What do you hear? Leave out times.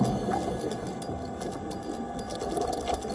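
Underwater scuba breathing through a regulator.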